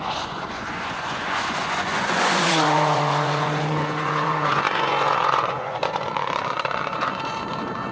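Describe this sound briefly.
Subaru Impreza rally car's turbocharged flat-four engine revving hard, its pitch climbing again and again as it pulls through the gears. The sound breaks off abruptly a few times.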